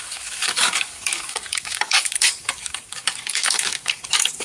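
Thin clear plastic blister tray crinkling and crackling in quick, irregular clicks as stainless steel tweezers are pried out of it.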